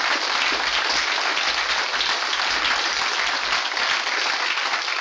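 Audience applauding: many people clapping together, dense and steady.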